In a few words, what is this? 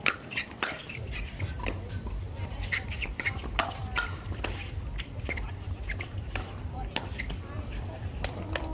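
pickleball paddle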